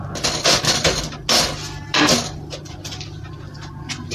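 A few short, sharp scrapes and knocks, the loudest two around the middle, as the extractor fan's frame is handled and pressed into the wall opening, over a faint steady low hum.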